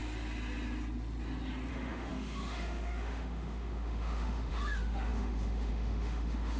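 Volvo EC210DL long-reach excavator's diesel engine running under load with a steady low rumble as the boom lifts and the machine swings.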